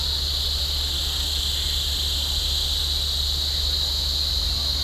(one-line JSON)
{"title": "Ludrong Zur Lam 11 NE, Thimphu, Bhutan - Tree Ears Recording of Cicadas", "date": "2022-10-02 13:21:00", "description": "Tree Ears Recording of Cicadas - 2. October 2022 - Recorded with Sonorous Objects SO.1 mics and Centrance Mixerface to iphone.", "latitude": "27.49", "longitude": "89.64", "altitude": "2314", "timezone": "Asia/Thimphu"}